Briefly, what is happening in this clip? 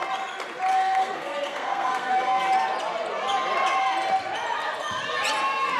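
Live sound of a basketball game in a gym: the ball bouncing on the hardwood court amid many voices from players and crowd, all echoing in the hall.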